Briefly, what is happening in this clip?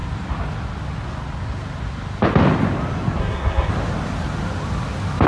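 Aerial firework shells bursting.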